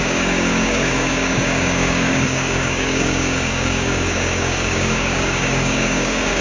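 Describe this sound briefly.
Steady electrical mains hum with a constant hiss underneath, unchanging throughout.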